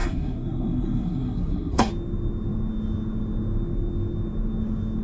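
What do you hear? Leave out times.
Cab of a stationary electric train: a steady low hum from its running equipment.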